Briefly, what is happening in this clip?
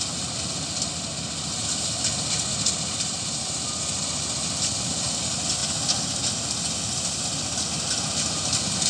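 Combine harvester running steadily while cutting and threshing standing dry mustard, its engine and threshing works a continuous loud hum. Frequent sharp crackles sound over it, and it grows a little louder as the machine comes nearer.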